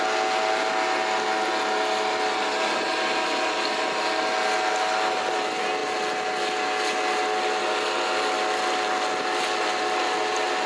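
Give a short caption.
Small outboard motor running at a steady pitch, driving the boat along under way, with wind and water rushing past.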